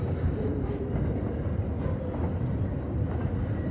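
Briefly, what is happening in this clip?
Cars of a long Canadian Pacific double-stack container train rolling by, a steady rumble of steel wheels on the rails with a clickety-clack from the wheels over the rail joints.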